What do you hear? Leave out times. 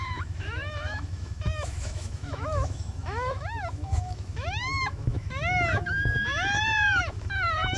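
Puppies whining and squealing: a rapid string of short, high cries that rise and fall in pitch, sometimes two at once, with a low rumble underneath.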